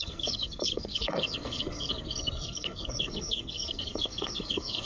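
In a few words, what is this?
chicks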